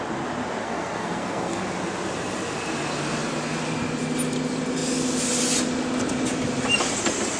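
A single-deck bus's diesel engine running steadily as the bus stands at the stop. A short burst of compressed-air hiss comes about five seconds in, followed by a few clicks.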